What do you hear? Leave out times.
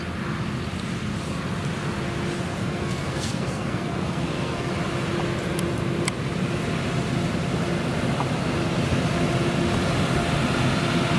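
Claas Jaguar 970 forage harvester's MAN V8 engine running under load while its header cuts and chops sorghum, with a steady hum over the engine noise. It grows louder as the machine comes closer, with the tractor hauling the trailer alongside.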